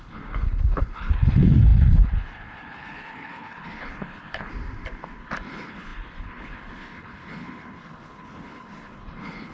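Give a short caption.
Brushless electric motor and drivetrain of an Arrma Limitless RC speed-run car whining.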